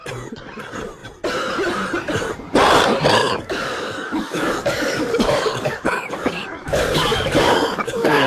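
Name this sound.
cough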